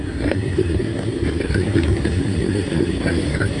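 Motor vehicle running uphill: a steady engine rumble with wind buffeting the microphone, and a few light clicks.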